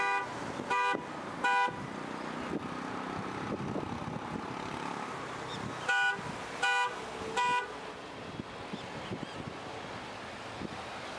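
A vehicle horn sounding in two sets of three short honks, with a pause of about four seconds between the sets, over steady road noise.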